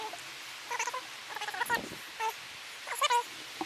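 A dog whining: short, high, wavering whimpers repeated eight or nine times, a few tenths of a second each.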